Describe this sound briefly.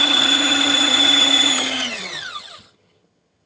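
Electric hand mixer whipping egg whites and sugar into a stiff meringue in a glass bowl.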